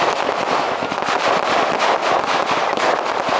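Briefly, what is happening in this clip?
Fireworks crackling: a dense, continuous run of rapid sharp cracks and pops, with a few louder bangs among them.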